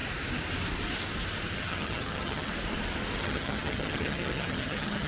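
Steady rain hiss, with the low hum of traffic engines underneath.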